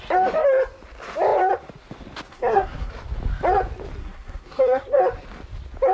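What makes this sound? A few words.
dog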